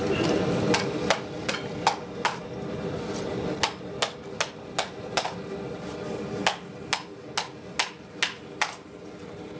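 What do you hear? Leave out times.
Blacksmith's hammer striking a hot sheet-metal disc, dishing it over a round form on the anvil to shape a frying pan.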